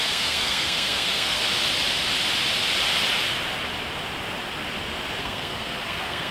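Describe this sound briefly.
A muddy river in flood rushing in heavy, churning rapids: a steady, loud wash of water noise.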